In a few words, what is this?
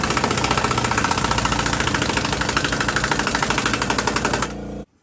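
machine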